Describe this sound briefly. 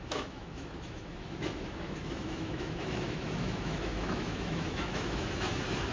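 Metal tools clanking and knocking in a workshop.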